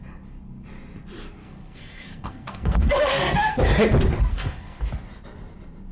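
A loud nonverbal outburst from a person's voice, lasting about two seconds and starting about three seconds in.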